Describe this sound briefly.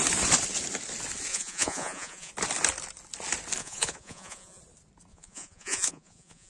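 Dry leaf litter and undergrowth rustling and crackling, with scattered sharp snaps.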